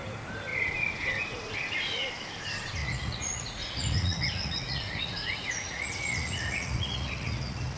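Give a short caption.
Several birds singing and calling in spring woodland, many short chirps and trills overlapping, with a low rumbling noise that comes and goes in stretches.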